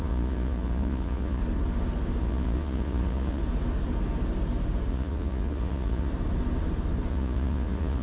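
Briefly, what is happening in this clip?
A car driving at speed.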